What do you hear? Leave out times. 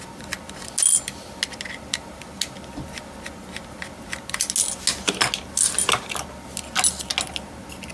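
Small metal parts of an Abu Garcia Ambassadeur 1500C baitcasting reel clinking and clicking as the reel is worked on, in scattered sharp clicks.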